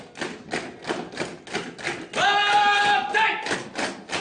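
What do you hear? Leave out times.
A squad of soldiers marching in step, their boots striking stone paving in a steady quick tramp.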